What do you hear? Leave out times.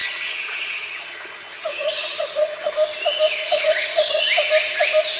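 Forest ambience of many birds calling, with runs of short repeated chirps and quick falling whistles over a steady hiss.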